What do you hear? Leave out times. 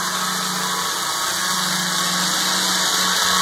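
Two HO-scale DCC model locomotives running at full throttle on parallel tracks: a steady electric-motor hum with the rush of wheels on rail, getting steadily louder as they approach.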